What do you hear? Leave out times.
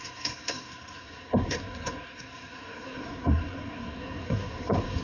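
A utensil stirring flour into thick carrot-cake batter in a bowl, giving a few scattered light knocks against the bowl.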